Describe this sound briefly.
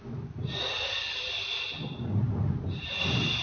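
A person's effortful breathing while holding a plank on an exercise ball.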